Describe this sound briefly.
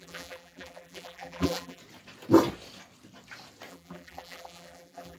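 Alabai puppies eating from metal bowls: wet chewing, slurping and lapping, broken by a few short, sharp knocks.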